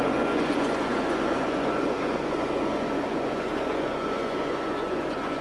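Steady rush of wake water and wind heard from aboard a motorboat under way, with the boat's engine running underneath and a faint steady high tone.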